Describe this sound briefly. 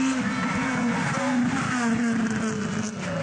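Super 2000 rally cars, among them a Peugeot 207 S2000, driven flat out one after another. Their naturally aspirated 2.0-litre four-cylinder engines rev high, the pitch climbing through each gear and dropping at each change or lift, with brief lulls between cars.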